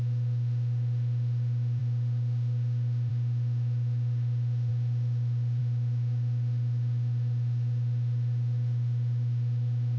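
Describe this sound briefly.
A steady, unchanging low hum with fainter higher overtones above it.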